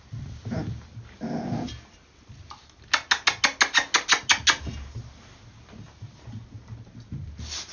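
Puppies eating dry kibble from steel bowls and scuffling in wood shavings. About a second in comes a short puppy growl. Near the middle there is a quick run of about a dozen sharp crunching clicks, about eight a second, the loudest sound here.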